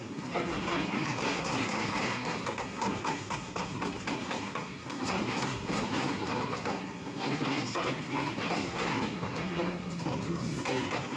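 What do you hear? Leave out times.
Excavator-mounted hydraulic breaker hammering reinforced concrete.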